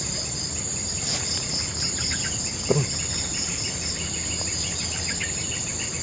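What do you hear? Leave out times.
Insects calling in a steady chorus.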